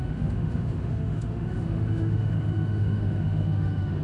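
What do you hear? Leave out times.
Cabin noise of a jet airliner rolling out on the runway after touchdown.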